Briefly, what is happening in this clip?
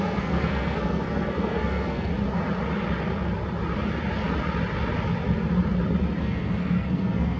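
The General Electric CF6-80 turbofan engines of an Airbus A330-300 run in a loud, steady jet roar as the airliner rolls past on the ground.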